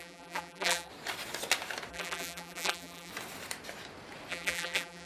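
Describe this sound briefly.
Small black laptop screws clinking as they are shaken in a palm and dropped into small plastic cups: bursts of light metallic clicks, a few at a time.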